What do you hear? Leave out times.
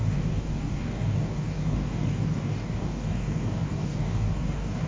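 Steady hum and rushing air noise inside an enclosed Ferris wheel gondola, mostly low-pitched, with no distinct events.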